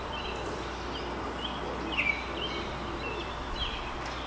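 Small birds chirping in short, repeated calls over a steady background hiss of outdoor ambience.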